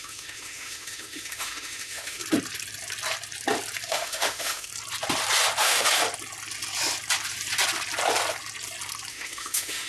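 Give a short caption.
Tomato sauce simmering in a stainless steel skillet: a faint bubbling hiss with scattered small pops.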